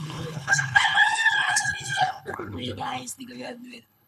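A rooster crowing once: a single long call of about a second and a half, starting about a second in.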